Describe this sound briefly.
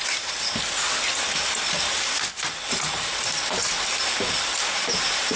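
Scattered, irregular clicks and taps over a steady low hiss, with no even rhythm.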